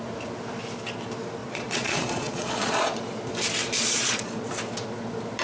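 Sandpaper strip being handled and cut along a wooden straightedge: a few short scraping, rustling noises, then a sharp tap near the end, over a faint steady hum.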